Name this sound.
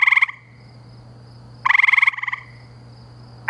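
frog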